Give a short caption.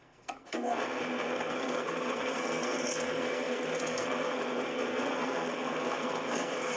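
Benchtop drill press running and drilling holes with a #5 twist drill in a metal plate.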